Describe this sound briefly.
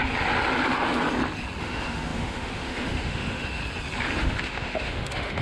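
Mountain bike ride heard from a rider-worn camera: wind buffeting the microphone over tyre rumble on dirt and gravel, with the bike rattling and several sharp knocks along the way.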